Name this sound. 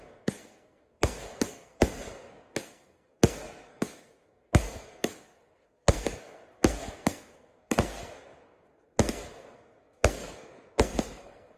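firework cake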